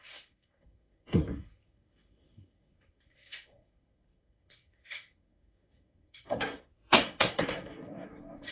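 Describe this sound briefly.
Handling clicks and knocks as a .68-calibre pepperball launcher is reloaded on a wooden workbench: hard plastic and metal parts tapped, snapped and set down.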